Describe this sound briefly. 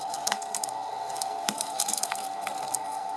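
Maja flake ice machine running with a steady mechanical hum, while ice crackles and crunches irregularly as the scraper breaks thin flakes off the frozen rotating drum.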